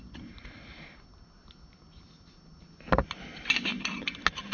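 Metal clicks and clinks from a hand brake-line flaring tool being worked with a wrench on its feed screw: a knock about three seconds in, then a quick run of sharp clicks near the end.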